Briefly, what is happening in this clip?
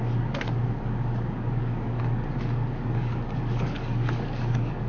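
A steady low hum, slightly pulsing, with a few faint clicks and taps as cardboard postcards are handled and swapped one for another.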